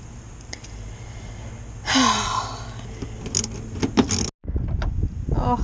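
Small clicks and clinks of hand tools and metal fasteners being handled at a car's front wheel arch while removing the arch trim bolts, with a short vocal sound about one and a half seconds in. After an abrupt cut near the end, louder wind rumble on the microphone.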